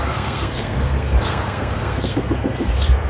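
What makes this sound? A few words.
slurping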